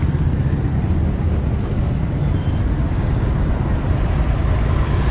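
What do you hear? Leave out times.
Busy street ambience: a steady rumble of passing motorbike and car traffic, with faint voices in the background.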